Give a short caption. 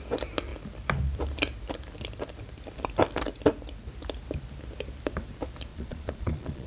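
A mouthful of hard white edible chalk being chewed and crunched.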